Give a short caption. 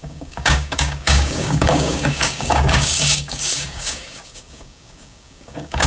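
Card being scored on a paper trimmer: sharp clicks and knocks of the trimmer and the scoring blade drawn along the card, with rustling as the card is lifted, turned and lined up again.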